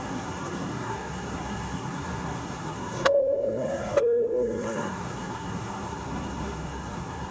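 Steady drone of the Q400's turboprop engines and propellers heard inside the cabin, with a two-tone cabin chime about three seconds in: a high tone, then a lower one a second later, each starting with a click. The second tone fades out within about a second.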